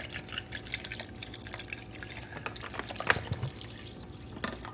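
Water poured from a bottle into a glass blender jar, splashing and trickling over achiote blocks and lime juice, with a louder knock a little past three seconds in; the pour then tails off into a few drips.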